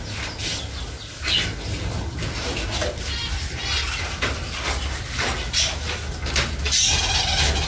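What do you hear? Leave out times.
Small caged parrots chirping and squawking on and off, with wing flutters and light clicks and taps as the birds move about the wire cage.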